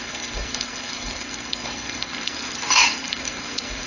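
Chicken pieces browning in oil in a frying pan, sizzling steadily with light crackles. About three seconds in comes one short, sharp clink or clatter, the loudest sound.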